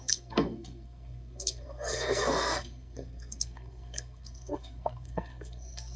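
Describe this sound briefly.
Close-up eating sounds: chewing and slurping of cup-ramen noodles.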